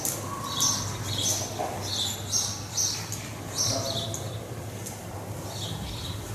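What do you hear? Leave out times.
Small birds chirping in quick, repeated short calls, many stepping down from a higher note to a lower one, over a steady low hum.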